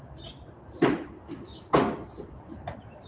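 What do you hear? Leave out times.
Small birds chirping repeatedly in short high calls over faint low background noise.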